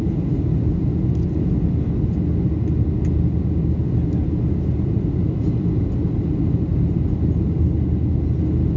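Steady low rumble of a jet airliner's engines and rushing air, heard inside the passenger cabin as the plane climbs after takeoff.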